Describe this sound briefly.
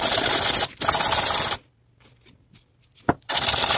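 Metal bottom sealing surface of a faucet cartridge rubbed back and forth by hand on sandpaper.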